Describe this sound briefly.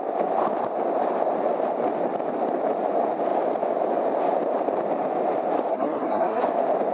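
Steady rush of wind and road noise while riding a Honda CBR250R motorcycle at speed, with a few faint brief knocks.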